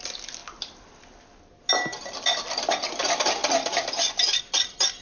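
Busy clinking and scraping of a utensil against glass mixing bowls as a beaten egg is added to a ricotta, mascarpone and parmesan cheese sauce. It starts about two seconds in, after a short silence.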